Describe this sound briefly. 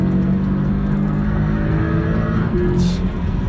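Porsche 718 Cayman's turbocharged 2.0-litre flat-four at full-throttle acceleration, heard from inside the cabin.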